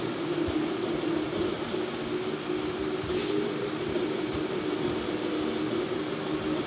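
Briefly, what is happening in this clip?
Soundtrack of a stadium football scene playing from a television's speakers: a steady, dense roar with a held low tone, without speech.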